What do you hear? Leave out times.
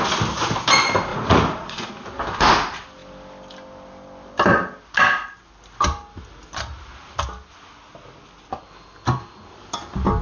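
Kitchen food-preparation sounds: irregular knocks and clatters of utensils and cookware.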